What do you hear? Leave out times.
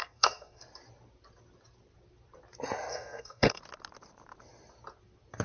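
Scattered light clicks and small metal knocks from a hex key and hands working the bolts of an electric scooter's rear brake caliper.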